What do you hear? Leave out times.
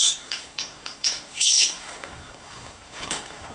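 Metal tyre levers being handled and pried between a motorcycle tyre's bead and its spoked rim.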